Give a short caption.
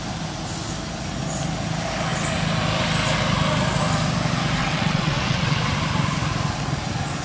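A motor vehicle passing.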